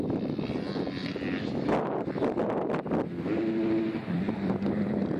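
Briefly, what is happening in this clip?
Wind buffeting the microphone, with distant motocross bikes' engines running on the dirt track.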